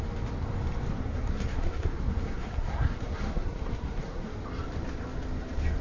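Cabin noise of a trolleybus in motion: a steady low rumble of road and running gear, with a faint steady hum over it.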